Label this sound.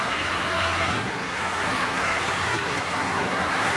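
diesel locomotive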